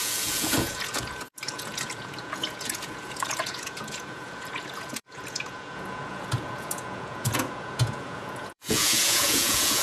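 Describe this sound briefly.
Kitchen tap running into a stainless steel pot in a sink in two short stretches, between quieter spells of apple-snail shells clicking as they are stirred and rubbed in water.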